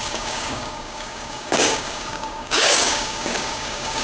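The front closure of an olive-drab M69-style (3/4 collar) flak vest being undone as the vest is taken off. There is a sharp snap nearly two seconds in, then a short zipping rasp about a second later.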